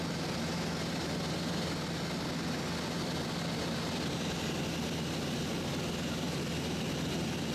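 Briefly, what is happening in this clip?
Cessna 172's single piston engine and propeller running steadily in cruise, heard from inside the cabin as an even drone with a low hum and rushing airflow noise.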